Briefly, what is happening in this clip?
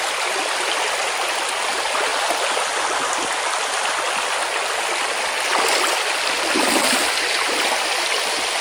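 Steady rushing of a shallow, rocky creek.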